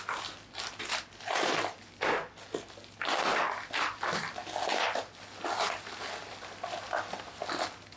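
Bubble wrap and plastic packaging crinkling and rustling in irregular bursts as it is cut with a craft knife and pulled open by hand.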